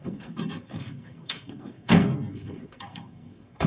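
Small clicks and scrapes of fingers and a screwdriver working the wire connectors on a toaster oven's timer terminals, with a short, louder scrape about two seconds in and another near the end.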